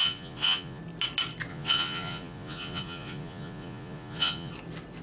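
Metal fork clinking against a ceramic plate while eating: a quick series of sharp clicks with short ringing. They come in a cluster over the first two seconds, go quiet for a couple of seconds, then pick up again near the end.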